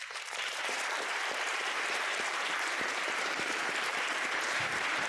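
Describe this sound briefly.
Audience applause.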